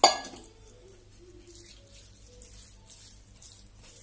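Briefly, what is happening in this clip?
Cooked rice ada being rinsed and stirred with a wooden spoon in a stainless steel mesh sieve over a bowl.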